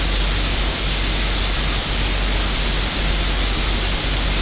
static noise2
This is the same static noise clip, but normalized to 0 dB with Audacity.
Turn the volume down, when listening this one. This is loud!
radio, noise, hiss, Static